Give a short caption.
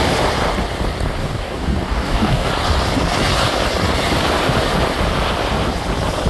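Sea waves washing onto a rocky shore, swelling and ebbing in several surges, with wind buffeting the microphone.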